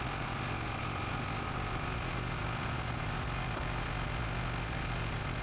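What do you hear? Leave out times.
Woodland Mills HM126 bandsaw mill finishing a cut through Douglas fir with its engine under load.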